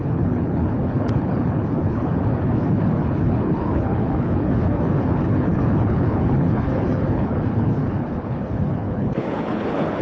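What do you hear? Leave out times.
Steady rushing noise of sea surf washing against a concrete tetrapod breakwater.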